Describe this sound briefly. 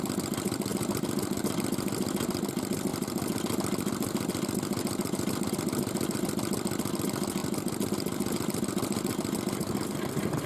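Several old Japanese kerosene stationary engines (hatsudōki) running together in a steady mechanical din.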